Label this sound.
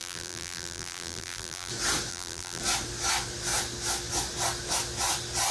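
paintbrush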